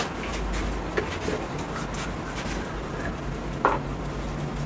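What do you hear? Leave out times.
Scattered small clicks and knocks from handling acrylic painting gear (brushes, a paint bottle) at an easel.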